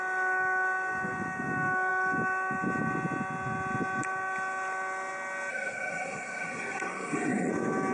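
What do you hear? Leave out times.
Steady whine of a depron RC F-22 Raptor model plane's motor in flight, one held pitch with several overtones; the flyers think it barely has enough thrust.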